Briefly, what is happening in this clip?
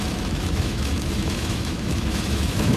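Heavy rain pelting a car's windshield and roof, heard from inside the moving car as a steady, loud hiss over the low rumble of the road.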